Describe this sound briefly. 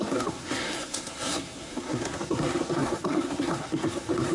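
Light, irregular clicks and taps of small parts being handled.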